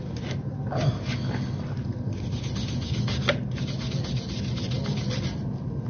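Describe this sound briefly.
Stiff brush scrubbing the oily casing of a Suzuki RC100 motorcycle engine during a gasoline wash, in uneven runs of strokes with short pauses, over a steady low hum.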